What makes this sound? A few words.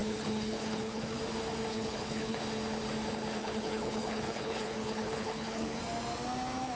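blender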